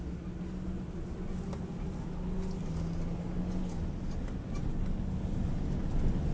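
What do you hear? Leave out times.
Vehicle engine and tyre noise heard from inside the cab while driving slowly over a muddy, gravel-strewn road.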